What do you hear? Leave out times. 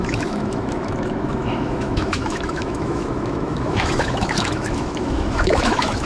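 Shallow creek water running steadily, with irregular splashes and sloshes as caught steelhead are moved about in the shallows.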